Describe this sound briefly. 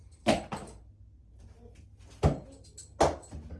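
Bo-shuriken throwing spikes striking a tatami target board.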